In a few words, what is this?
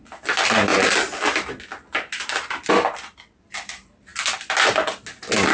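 balloon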